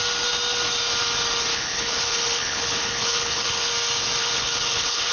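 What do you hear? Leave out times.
Chicago Electric finger sander (a narrow-belt electric file) running steadily, its sanding belt rubbing over the carved wood of a small bear: a constant motor whine under the hiss of abrasive on wood.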